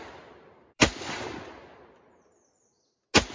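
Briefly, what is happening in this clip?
Semi-automatic SKS rifle firing 7.62×39mm rounds.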